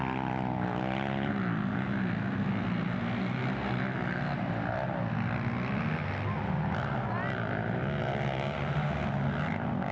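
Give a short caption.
Several racing quad (ATV) engines revving hard at once, their pitch climbing and dropping with throttle and gear changes.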